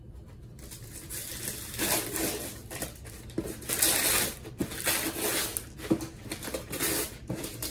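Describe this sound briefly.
Christmas wrapping paper being picked at and torn off a cardboard gift box: scattered small taps and rustles.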